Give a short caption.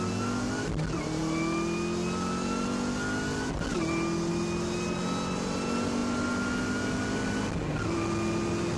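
Supercharged 2003–04 SVT Cobra 4.6-litre V8 at full throttle with a Whipple twin-screw supercharger, its whine over the engine as the revs sweep up and down.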